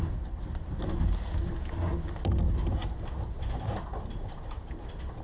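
Footsteps and rattling gear of an airsoft player moving with a rifle, full of short clicks and knocks, with one loud thump about two and a half seconds in.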